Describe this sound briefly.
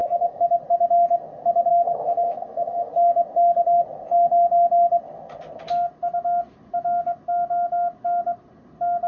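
Morse code from a Yaesu FTDX-10 HF transceiver: a steady mid-pitched CW tone keyed in dots and dashes at medium speed.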